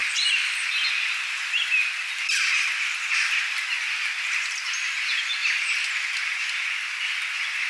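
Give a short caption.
Nature recording of a dense, steady chorus of high-pitched animal calls.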